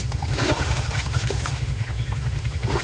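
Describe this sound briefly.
Hands splashing and sloshing in shallow muddy water, in irregular bursts of trickling and splashing, over a steady low rumble.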